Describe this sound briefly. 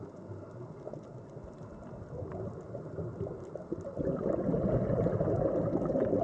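Scuba diver breathing through a regulator underwater.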